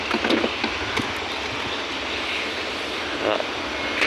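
Sharp clicks and knocks from the Proton Iswara's rear door being handled and fitted: a quick cluster in the first second, a short rasp about three and a half seconds in, and one loud knock near the end. A steady background hum runs underneath.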